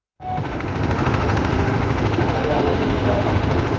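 Open-air street ambience: indistinct voices over a steady, rapid mechanical rattle, starting about half a second in.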